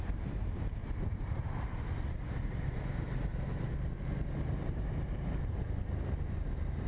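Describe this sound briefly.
Cruiser motorcycle engine running at road speed, heard together with wind rushing over the bike-mounted camera's microphone.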